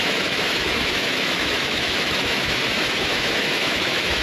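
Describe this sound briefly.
Shallow stream running over rocks.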